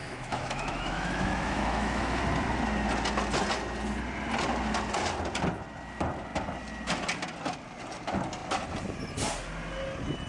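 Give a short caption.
Peterbilt garbage truck with an Amrep automated side loader working carts. The diesel engine runs and revs up and down as the hydraulic arm cycles, with repeated sharp clanks and bangs from the arm and the plastic carts.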